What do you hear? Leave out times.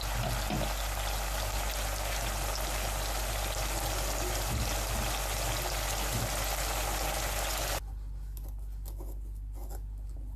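Chicken liver and gizzard bhuna sizzling in oil in a pan, a steady hiss with a couple of knocks from the stirring spatula.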